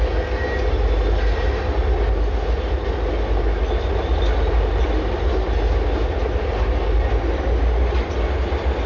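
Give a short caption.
Loaded stone hopper cars rolling past with a steady rumble and clickety-clack over the rail joints.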